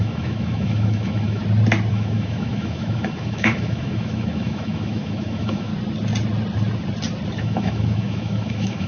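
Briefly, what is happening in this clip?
Cleaver cutting napa cabbage leaves on a wooden cutting board: scattered sharp knocks of the blade on the board with soft handling of the leaves.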